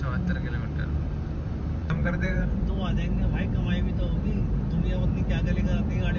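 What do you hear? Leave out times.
Car driving on a highway, heard from inside the cabin.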